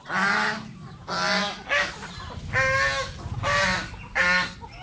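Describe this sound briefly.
Domestic geese honking again and again, many loud calls in quick succession, some overlapping, amid a mixed flock of chickens and ducks.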